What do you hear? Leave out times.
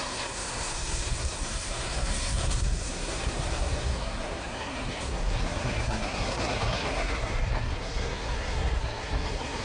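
CSX freight train rolling past, its cars' steel wheels running steadily over the rails.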